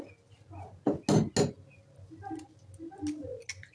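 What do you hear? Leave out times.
Two hen's eggs cracked open over a glass bowl.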